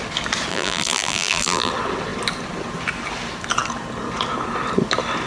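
Close-up chewing of a crisp, chewy amaretti cookie: a cluster of crunches about half a second in, then sparse soft clicks of chewing.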